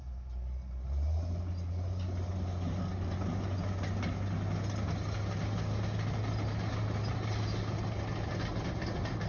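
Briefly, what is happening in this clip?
John Deere 750J LT crawler dozer's 6.6-litre six-cylinder turbo diesel running while the machine travels, with the rattle of its steel tracks over gravel.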